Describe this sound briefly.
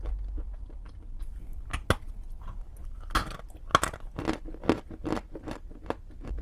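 Dry white chalk being bitten and chewed.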